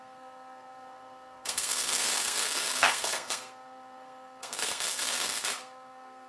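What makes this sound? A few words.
welder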